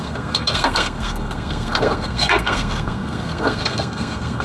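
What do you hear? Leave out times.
Scattered sharp clicks and knocks, about a dozen at irregular intervals, from hand work under a car tightening a part back in during an oil change. A steady low hum runs underneath.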